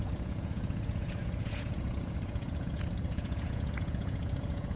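Boat engine running steadily with an even low rumble, with a few faint clicks over it.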